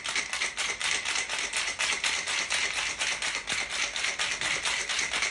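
Ice rattling inside a glass cocktail shaker with a metal top, shaken hard in a fast, steady rhythm of about six knocks a second.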